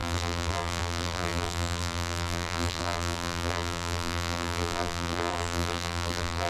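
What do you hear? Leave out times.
Steady rain falling on a wet garden, with many individual drops landing as sharp ticks. A few brief high bird chirps come through the rain.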